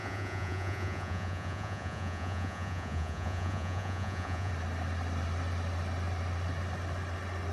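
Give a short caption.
Komatsu D31P bulldozer's diesel engine running steadily, a continuous low drone.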